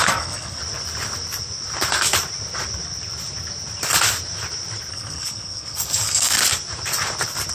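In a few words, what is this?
cow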